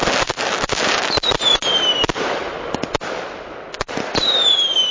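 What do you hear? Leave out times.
A compound of six linked firework batteries firing after remote ignition.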